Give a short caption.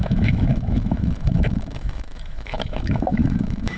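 Scuba diver's exhaled air bubbling out of the regulator, heard underwater.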